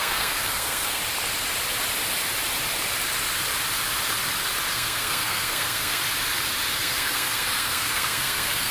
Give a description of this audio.
stream, Cicada, traffic sound, birds sound, The plane flew through